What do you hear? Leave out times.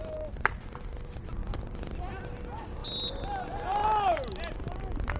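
Field hockey match in play: players shouting and calling to each other across the pitch, with several sharp cracks of hockey sticks striking the ball.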